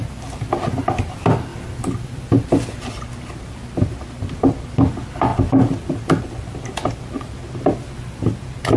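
Silicone spatula tapping and scraping against a plastic tub while stirring chunks of cocoa butter into oil: quiet, irregular soft clicks and knocks.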